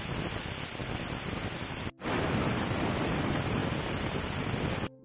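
Aluminium pressure cooker's weight valve whistling: a loud jet of steam hissing out in two long blasts, a sharp break about one and a half seconds in, cutting off shortly before the end. The whistles mark the pressure reached while the taro boils, two being the count for doneness.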